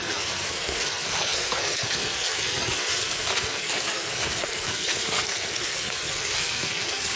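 Steady rushing hiss of a mountain stream, with a few faint footstep ticks on the trail.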